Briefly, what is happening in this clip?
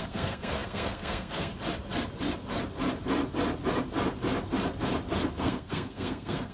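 AUTEC EV-2 automatic car wash spraying water onto the car, heard from inside the cabin.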